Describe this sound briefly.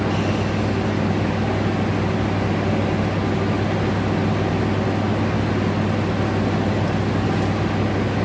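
KAI CC 206 diesel-electric locomotive idling with a steady low drone.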